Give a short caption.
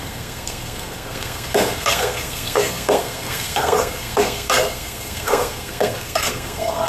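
A metal spoon stirring and scraping in a steel kadai, clicking and knocking against the pan many times, as onions and chopped tomato fry in oil with a steady low sizzle.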